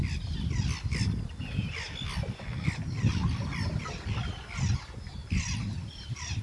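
A flock of feeding seabirds calling: many short, quick, high calls overlapping one after another, over a steady low rumble.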